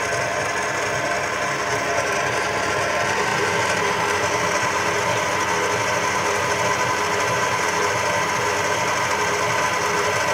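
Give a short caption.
Old Kenwood Chef stand mixer running steadily at a raised speed, its motor and gearing making a loud, even mechanical whine as the attachment kneads bread dough in the bowl. The machine is described as very old and terribly noisy.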